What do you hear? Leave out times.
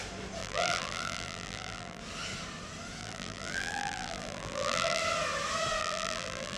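5-inch FPV freestyle quadcopter with Emax Eco 2207 2400Kv motors on Gemfan three-blade props, whining in flight, its pitch rising and falling with the throttle.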